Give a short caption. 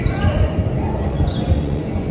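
Badminton play in a large, echoing indoor hall: court shoes squeaking on the floor several times, with thuds of footfalls and shuttlecock strikes, over a hubbub of voices.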